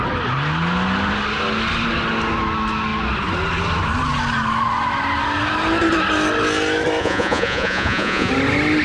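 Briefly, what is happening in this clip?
Two BMW drift cars drifting in tandem on concrete. Their engines rev up and down over and over, under continuous tyre squeal.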